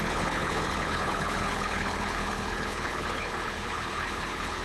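Yellow school bus engine idling with a steady low hum.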